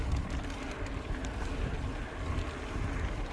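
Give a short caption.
Mountain bike riding a dirt singletrack: wind noise on the microphone over the hiss of the tyres on the trail, with scattered clicks and rattles from the bike over bumps.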